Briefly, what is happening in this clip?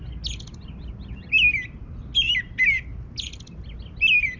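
Small songbirds chirping.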